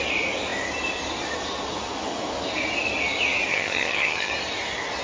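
Outdoor nature ambience: a steady background hiss with birds calling over it. One call comes at the start, and a longer run of chirps with short falling notes comes about two and a half seconds in.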